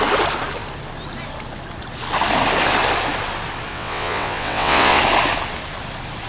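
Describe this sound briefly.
Small lagoon waves washing softly onto a sandy beach.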